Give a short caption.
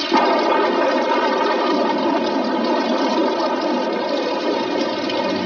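Rain falling steadily, a continuous even wash of noise.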